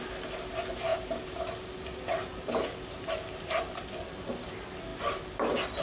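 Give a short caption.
Wooden spatula stirring fried onions and spice pastes in ghee in a nonstick pan, the food sizzling steadily under irregular scrapes and taps of the spatula against the pan.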